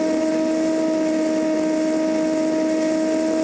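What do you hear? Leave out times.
Cessna 172N's four-cylinder Lycoming engine and propeller running steadily in cruise flight, heard from a camera mounted outside the fuselage, so rushing airflow noise mixes with a steady, unchanging drone.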